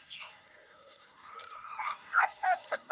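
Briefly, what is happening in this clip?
Labrador puppies whining.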